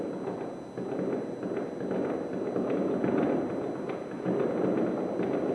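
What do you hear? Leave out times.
Fireworks display heard from about 1.3 km away: a continuous rumble of rapid overlapping bangs and crackles.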